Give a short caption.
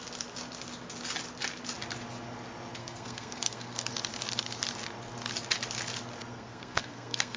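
Clear plastic packaging crinkling and rustling in bursts as chocolate bars are slid into cellophane bags and handled.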